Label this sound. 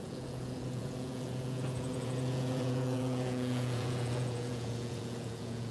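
vehicle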